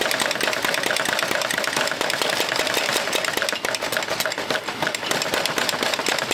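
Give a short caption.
Hand hammer striking red-hot steel pitchfork tines on an anvil.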